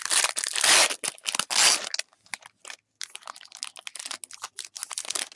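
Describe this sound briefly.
Foil wrapper of a Topps Chrome football card pack being torn open and crinkled by hand.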